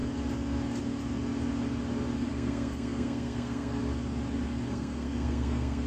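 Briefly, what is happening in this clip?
Steady mechanical hum with an even hiss and a constant low drone, unchanging throughout.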